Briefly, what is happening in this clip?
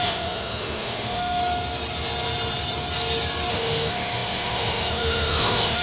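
Table saw running with a steady whine.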